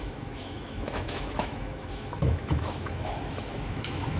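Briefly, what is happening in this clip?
Close-up mouth sounds of sipping milk tea through a straw: scattered soft clicks and smacks.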